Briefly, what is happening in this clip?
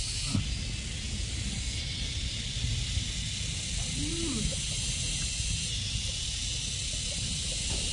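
Steady high-pitched hiss that steps louder or softer a few times, with a few faint low sounds under it.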